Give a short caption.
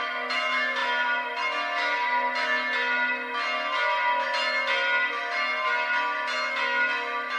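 Three electrically swung church bells (D4 cast by Bizzozero 1764, C4 by Comerio 1858, B3 by De Antoni 1975) ringing together in a full peal, their strikes overlapping in an uneven rhythm with the tones ringing on between them. The full peal is the call to Sunday Mass.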